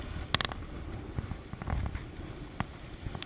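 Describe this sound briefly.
Sailboat under sail: water rushing along the heeled hull and wind rumbling on the microphone.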